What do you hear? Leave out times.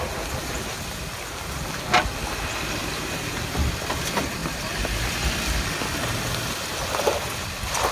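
Jeep Wrangler JK Unlimited Rubicon's engine running as it crawls slowly over uneven dirt ruts, with wind buffeting the microphone.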